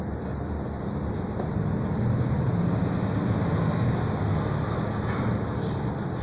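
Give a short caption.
Cabin noise of a Mercedes-Benz O-500 U city bus under way.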